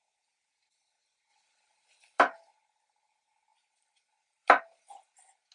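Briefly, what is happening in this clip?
Kitchen knife slicing through mushrooms and knocking on a wooden cutting board.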